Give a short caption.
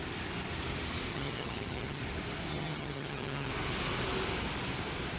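Steady road traffic noise with a low rumble of passing vehicles.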